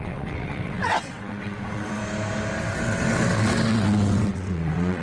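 Car engine revving hard as a racing car accelerates down the street and passes close by, growing louder to a peak about four seconds in, then dropping off suddenly. A brief sharp sound cuts in about a second in.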